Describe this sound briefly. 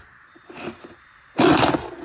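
Handling noise from an opened hard drive and tools on a wooden table: a few clunks and metallic clatters.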